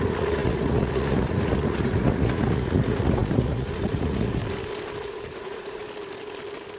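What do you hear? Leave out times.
Wind buffeting the microphone of a moving camera, over steady road and engine hum from the vehicle.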